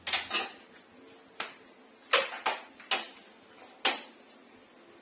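About seven sharp clicks and knocks at uneven spacing, from hands handling the clamp meter and wiring on the opened indoor unit of a split air conditioner.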